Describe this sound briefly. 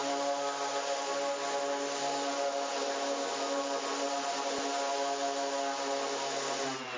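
Electric orbital sander running steadily on a plywood kayak hull.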